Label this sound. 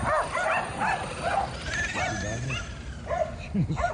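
dog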